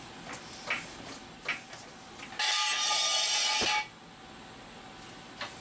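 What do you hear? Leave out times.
A few light metal clicks.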